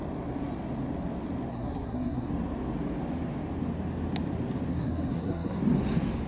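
Electric locomotive rolling slowly toward the listener: a steady low rumble and hum of its motors and wheels, growing a little louder, with one sharp click about four and a half seconds in.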